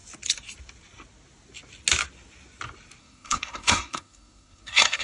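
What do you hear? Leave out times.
A plastic CD jewel case and its paper booklet being handled: the paper slides and rustles, with a string of sharp plastic clicks and clacks as the case is opened, fitted and closed.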